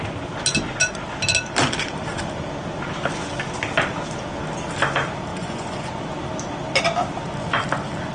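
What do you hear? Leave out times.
Wooden chopsticks stirring and tossing sauce, cherry tomatoes and spaghetti in a glass mixing bowl: wet stirring sounds with scattered clicks and taps against the glass.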